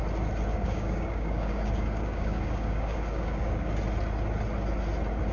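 Steady low hum of a car idling, heard from inside the cabin, with an even rush of air noise over it and a few faint clicks.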